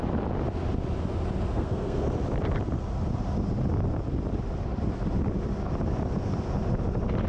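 Steady wind buffeting the microphone of a camera mounted on the outside of a moving four-wheel drive, over the rumble of the vehicle travelling on a dirt road.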